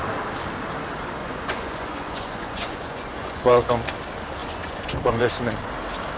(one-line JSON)
{"title": "dkfrf: chinese new year, Amsterdam Feb.7 2008 11pm - dkfrf: chinese new year", "latitude": "52.37", "longitude": "4.90", "altitude": "5", "timezone": "GMT+1"}